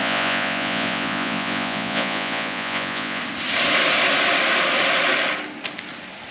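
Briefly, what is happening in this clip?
A live Christmas tree being pulled through a metal netting funnel: the branches and needles rustle and scrape against the metal as the net closes around the tree.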